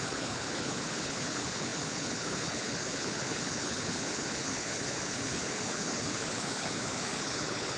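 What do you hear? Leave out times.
Mountain waterfall pouring down steep rock slabs, a steady rushing hiss of falling water.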